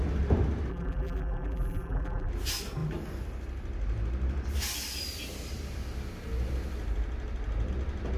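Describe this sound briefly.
Heavy diesel engine running with a steady low rumble at a container-loading yard's truck and handler.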